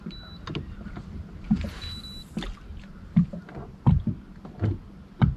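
Water lapping against a small fishing boat's hull: irregular soft, low knocks.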